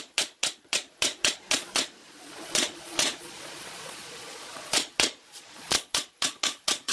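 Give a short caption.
Workshop work sounds.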